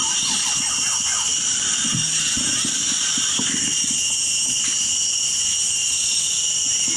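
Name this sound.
green pigeon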